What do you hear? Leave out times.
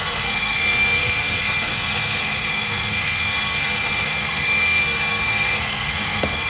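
Ground power cart running steadily with a high, even whine.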